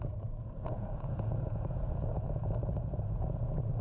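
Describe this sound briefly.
Steady rumble of a bicycle being ridden, with a low hum that slowly rises and falls in pitch and scattered sharp clicks and rattles.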